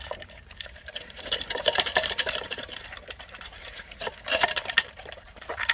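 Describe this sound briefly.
Labrador retriever eating kibble and rice from a stainless steel bowl: irregular crunching, chewing and licking.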